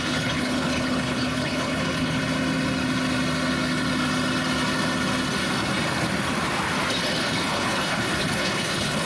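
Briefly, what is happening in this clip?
Valtra tractor's diesel engine running steadily under load while it pulls and drives a Krone V 150 XC round baler that is picking up a windrow of grass. The sound grows gradually louder.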